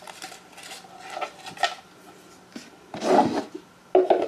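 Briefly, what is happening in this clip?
Small hard objects clattering and clinking in irregular bursts as they are handled.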